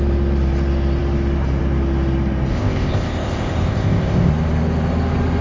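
All-terrain vehicle's engine running with a steady low drone as the vehicle creeps forward over snow, heard from inside the cab.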